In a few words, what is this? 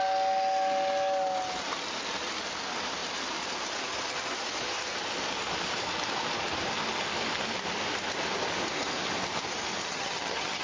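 train whistle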